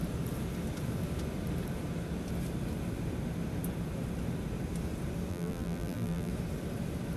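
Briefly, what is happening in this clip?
Jet airliner cabin noise heard from a window seat over the wing during descent: a steady low rumble of engines and airflow with a constant low hum.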